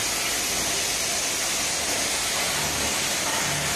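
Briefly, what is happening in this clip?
TIG welding on a stainless steel shell with purging gas flowing.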